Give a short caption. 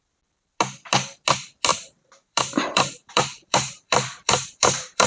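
Hammer driving a nail into wood.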